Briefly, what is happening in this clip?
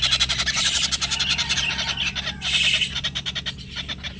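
Loud whistled calls.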